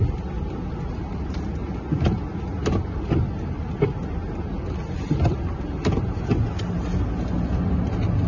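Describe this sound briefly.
Inside a car driving through heavy rain: a steady low engine and road hum under the rush of rain, with irregular taps scattered throughout.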